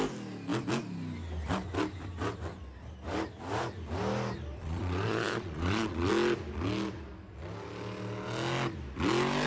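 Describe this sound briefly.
Monster truck's supercharged V8 revving hard and repeatedly cutting back and picking up again.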